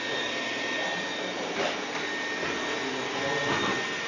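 Cecotec Conga 4690 robot vacuum cleaner running: a steady fan noise with a thin, high, constant whine.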